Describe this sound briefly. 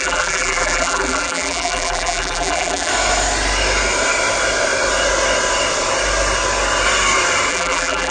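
Handheld hair dryer running steadily, blowing at close range.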